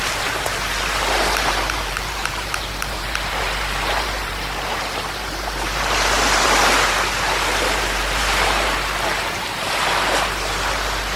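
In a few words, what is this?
ocean waves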